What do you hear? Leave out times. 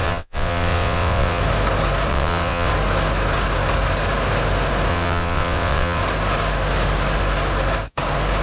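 Heavy truck engine running steadily: a constant engine drone under a broad hiss.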